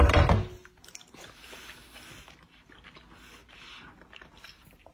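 Spoon stirring orecchiette in a metal frying pan: a quick run of scraping and clacking that stops about half a second in.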